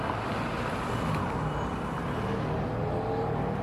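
Street traffic: cars driving past, with a steady road noise and one engine note rising near the end.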